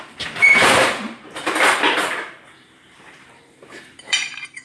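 Dishes and cutlery handled in plating pasta: two scraping clatters about a second apart, then a single sharp clink of a plate near the end.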